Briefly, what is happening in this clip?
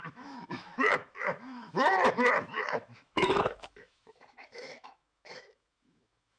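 A man's wordless vocal outburst.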